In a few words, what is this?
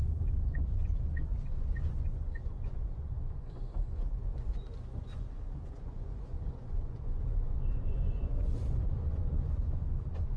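car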